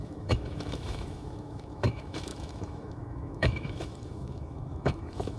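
A steady series of single strikes: four sharp impacts about one and a half seconds apart.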